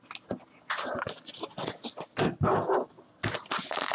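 Foil trading-card pack wrapper crinkling as it is handled and torn open: scattered faint crackles that get louder near the end.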